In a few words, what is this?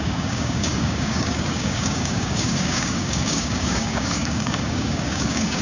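ambient noise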